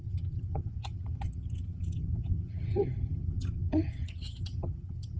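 An 11-month-old baby chewing and biting on a broccoli floret: small wet mouth clicks and smacks. Two brief vocal hums come from her about three and four seconds in.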